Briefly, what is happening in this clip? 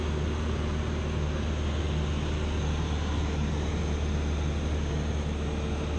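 Cessna 172's engine and propeller running steadily in flight, a constant low drone heard inside the cabin.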